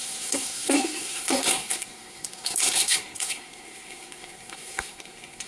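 Marinated chicken being tipped and scraped from a bowl into a metal pot of tomato masala: irregular knocks and clinks of the bowl and spoon against the pot, in a few quick clusters and a last single sharp click, over a faint sizzle.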